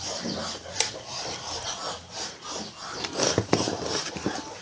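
Plastic housing and circuit board of a metal detector's control box being handled and pulled apart by hand: rubbing and scraping with small clicks, a sharp click about a second in and a run of clicks a little past halfway.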